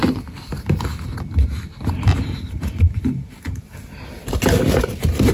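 Handling noise of plastic detergent bottles at a washing machine's dispenser drawer: scattered light clicks and knocks, with a denser run of them about five seconds in.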